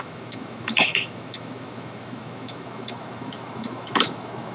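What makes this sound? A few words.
computer mouse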